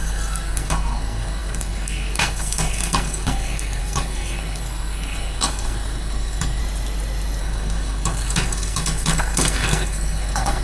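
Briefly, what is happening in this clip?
Popcorn kernels heating in oil in a covered pan: a steady sizzle with about a dozen scattered sharp pops, typical of the first kernels starting to pop.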